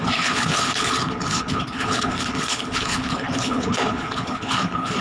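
Plastic courier pouch crinkling and crackling as it is pulled and torn open by hand, with two sharp snaps about two and a half and three and a half seconds in.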